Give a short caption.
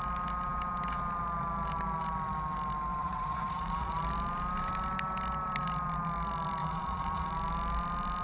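Electric motor and propeller of an RC motor glider whining, heard from a camera on board.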